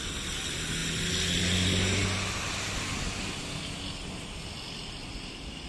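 A passing engine, swelling to its loudest about one and a half seconds in and then fading, over steady background noise.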